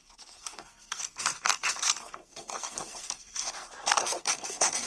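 Small scissors cutting through sheets of printer paper in a run of short, crisp snips, with the paper rustling as the sheet is turned.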